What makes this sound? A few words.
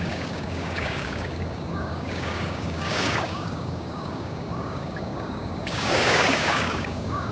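waves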